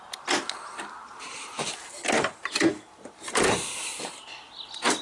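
Retrofitted central locking solenoids in a 2002 Peugeot 106's doors, worked from the key fob: five sharp clunks spread over a few seconds, the loudest and deepest about three and a half seconds in.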